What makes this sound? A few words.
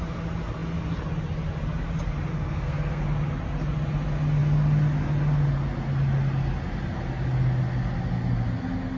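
car engine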